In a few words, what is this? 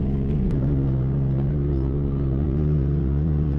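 UTV engine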